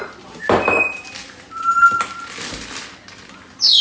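A bag of confectioners' sugar being handled and opened, with a sharp knock about half a second in and a rustle in the middle. Several short high-pitched squeaks sound over it, the loudest a falling squeak near the end.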